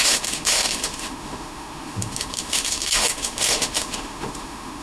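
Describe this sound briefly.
Trading-card packs in shiny foil wrappers being torn open one after another.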